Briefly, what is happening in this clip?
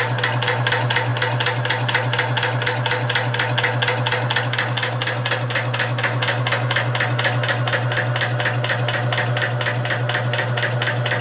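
Homemade belt-driven high-pressure air (HPA) compressor running under load, a steady fast mechanical clatter over a constant hum, as it pumps air up to high pressure.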